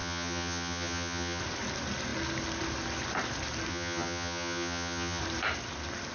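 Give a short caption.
Chicken thighs sizzling steadily in a frying pan over a propane burner on high heat. A few sharp knife taps on a wooden cutting board, as onions are cut, stand out over the frying.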